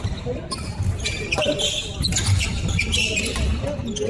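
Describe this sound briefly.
Badminton rally: rackets striking the shuttlecock in sharp, irregular cracks, with players' footsteps and shoe squeaks on a wooden court floor, echoing in a large sports hall.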